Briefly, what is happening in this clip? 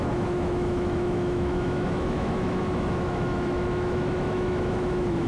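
Superbike engine at highway cruise under heavy wind rush on the microphone.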